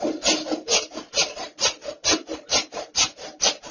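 Plastic sheeting rubbed and rustled in quick repeated strokes, about three to four a second.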